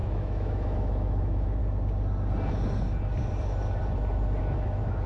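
Fishing boat's engine running, a steady low drone at constant level. A brief faint hiss rises over it about two and a half seconds in.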